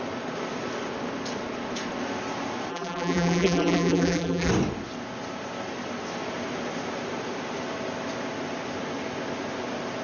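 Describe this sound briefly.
Steady hum of powered-on machine-shop equipment, made up of several constant tones.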